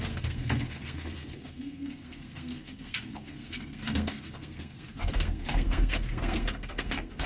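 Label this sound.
pigeon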